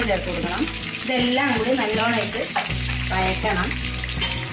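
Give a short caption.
Garlic, green chillies and curry leaves sizzling in hot oil in a non-stick frying pan, with a spatula stirring and scraping across the pan. Wavering pitched sounds come and go in the background.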